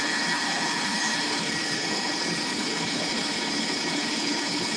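Steady whirring hiss of a stationary train's onboard machinery, with a few thin, high, steady whining tones running through it.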